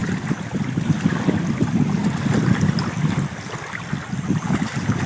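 Wind rumbling on the microphone over small waves lapping at the lake's edge, with irregular little splashes and gusts.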